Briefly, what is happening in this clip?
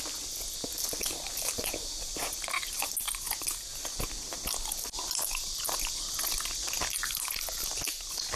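Close-miked chewing and biting of soft, sticky glutinous-rice cakes, with many quick wet mouth clicks and smacks over a steady high hiss.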